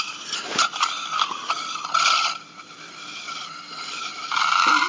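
A small mirror clicking and scraping against the cast-iron column way of a milling machine. There are a few sharp clicks in the first second, then short rubbing scrapes, with a longer one near the end.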